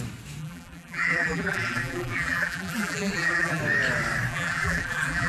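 A baby crying, starting about a second in and carrying on without a break in a wavering wail.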